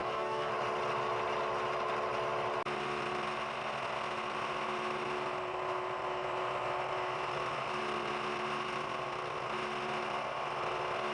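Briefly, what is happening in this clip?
Milling machine face mill cutting steel, taking a chamfer off the corner of a welded steel part: a steady, loud cutting sound with a ringing tone.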